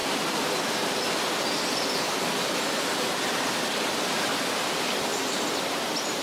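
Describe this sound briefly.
Steady, even rushing hiss of outdoor ambience.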